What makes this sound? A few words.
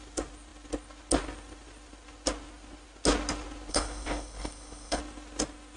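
marker pen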